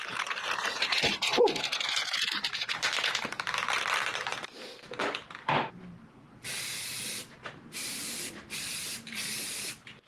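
Aerosol spray paint can shaken hard, its mixing ball rattling rapidly for about five seconds, then a couple of knocks, then four short hissing bursts of spray.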